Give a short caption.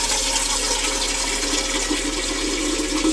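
Water pouring from the spigot of a plastic water jug into a stainless steel canister.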